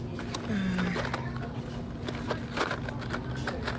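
Cardboard candy boxes being rummaged on a store shelf with metal wire rails: shuffling with a few sharp clacks, the loudest nearly three seconds in. A steady low hum runs underneath.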